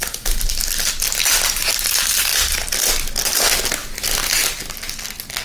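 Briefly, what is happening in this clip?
Gold foil wrapper of a trading-card pack crinkling and tearing as it is opened by hand, in irregular bursts of crackle.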